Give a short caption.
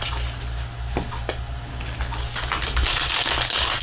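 Foil trading-card pack wrapper being crinkled and torn open.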